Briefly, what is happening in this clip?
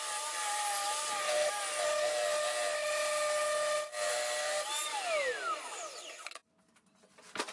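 Electric power saw running and cutting wood; the motor's whine dips and wavers under load.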